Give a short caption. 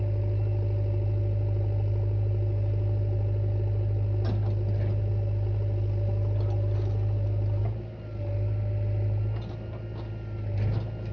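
A heavy machine's diesel engine running at a steady speed. Its note dips briefly several times, and there are a few sharp knocks.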